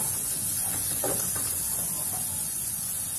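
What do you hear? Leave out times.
Chopped vegetables and spices sizzling in oil in a non-stick frying pan while a spatula stirs and scrapes them.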